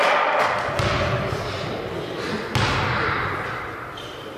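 Basketball bouncing on a gym floor: two heavy thuds about a second and three-quarters apart, echoing in a large hall, over a background of indistinct gym noise.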